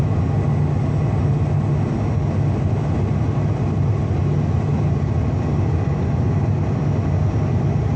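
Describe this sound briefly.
Steady cabin noise inside a Cessna Citation XLS on long final approach: a low, even drone from its two rear-mounted Pratt & Whitney Canada PW545A turbofans blended with airflow rush, with a few faint steady high tones above it.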